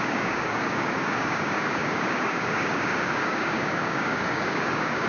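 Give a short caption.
A muddy flash-flood torrent rushing and churning, a steady, even noise of fast-moving water.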